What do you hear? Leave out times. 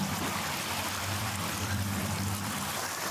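Water rushing and splashing in the wake at a boat's stern, over the steady low hum of a Mercury outboard motor running.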